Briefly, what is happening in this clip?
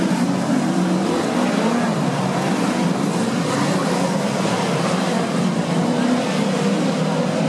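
A pack of open-wheel speedway race cars lapping a dirt oval. Their engines blend into one continuous loud drone that rises and falls in pitch as the cars circle the track.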